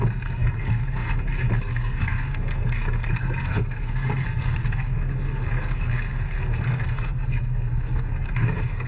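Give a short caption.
Side-by-side UTV engine running steadily at low speed, heard on board while crawling over a rocky trail.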